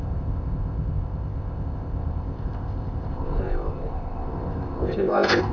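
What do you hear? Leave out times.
Loud, steady rumbling wind and street noise on an action camera's microphone.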